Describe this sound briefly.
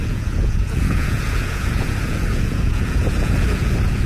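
Wind buffeting the microphone with a low, uneven rumble, over a steady hiss of small waves washing onto a sandy shore.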